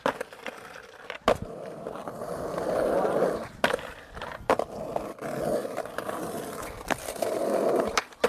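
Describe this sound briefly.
Skateboard on stone ledges.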